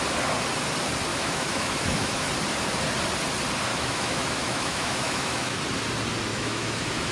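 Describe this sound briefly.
Steady, even hiss of heavy rain.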